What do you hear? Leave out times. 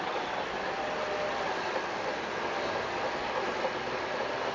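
Shantui DH17 crawler bulldozer working in sand: engine and steel tracks running steadily, with a few faint whining tones.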